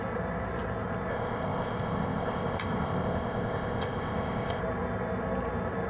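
Steady mechanical hum, with one sharp click nearly three seconds in.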